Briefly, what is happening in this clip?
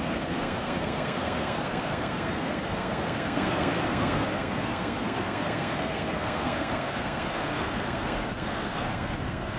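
Ocean surf breaking in a continuous wash, with wind noise on the microphone.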